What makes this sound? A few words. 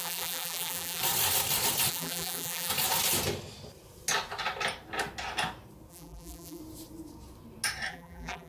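wire brush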